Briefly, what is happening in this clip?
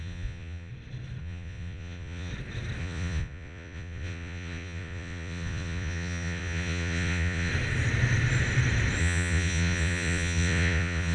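Wind rushing over the microphone with the hiss of skis sliding on packed snow on a downhill ski run.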